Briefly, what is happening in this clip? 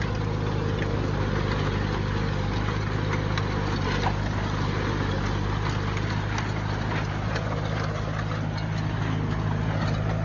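Heavy diesel engine of earthmoving machinery running steadily.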